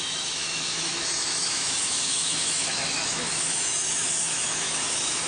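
Steady, continuous sanding of body filler on a bus's bodywork: a rasping hiss with a constant low hum beneath it.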